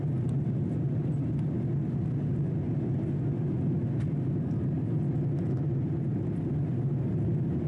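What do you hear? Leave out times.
Steady cabin noise inside a Boeing 787-8 in flight: an even, low rush of engine and airflow noise that holds constant throughout.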